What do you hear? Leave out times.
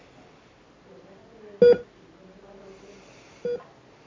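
Hospital patient monitor beeping.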